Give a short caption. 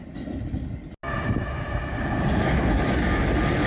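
Hull Trains Class 802 high-speed train passing close by: wheels clattering over rail joints under a steady whine.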